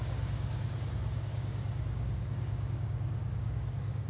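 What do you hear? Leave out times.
Diesel train engine idling: a steady, low, fast-pulsing rumble that does not rise or fall, over a hiss of station noise.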